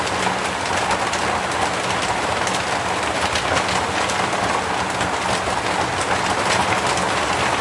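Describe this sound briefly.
Rain falling on an asbestos fibre-cement roof: a steady, dense patter of drops.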